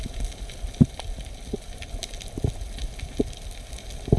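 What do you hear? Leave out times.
Underwater sound picked up through a camera housing: irregular clicks and crackles over a low rumble.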